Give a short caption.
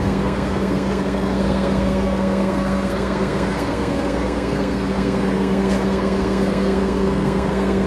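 Steady machine hum from powered-up workshop machinery: one constant low tone with fainter overtones over a noise bed, holding level without change.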